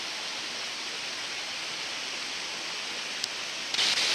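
Steady rushing of a mountain river, an even hiss of running water that gets louder and brighter about four seconds in.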